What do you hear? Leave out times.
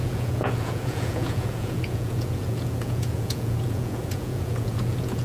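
Scattered small clicks and taps of a metal measuring cup and plastic bottles being handled while hydrogen peroxide is measured and poured into a plastic water bottle, over a steady low hum.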